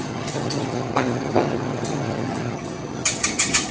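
A metal stockpot with a whisk in it being handled on a commercial gas range. There is a brief scrape about a second in, then a quick run of light metallic clicks near the end, over a steady low hum.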